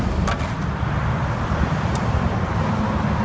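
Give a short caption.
Road work-zone noise: truck engines running and interstate traffic going by, with a few sharp knocks.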